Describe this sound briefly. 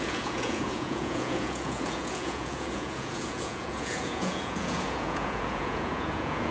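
Motorcycle engines running as small bikes ride off.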